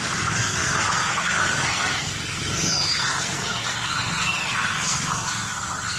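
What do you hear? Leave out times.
Outdoor forest ambience.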